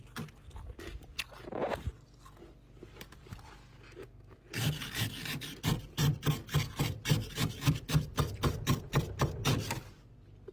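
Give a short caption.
Utensil scraping soft, crispy frost off the walls and shelf of a freezer, in rapid rasping strokes. There are two long busy runs, with a stretch of slower, separate scrapes between them.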